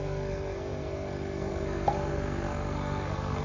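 A motor running steadily with an even drone, and a single sharp click about one and a half seconds in.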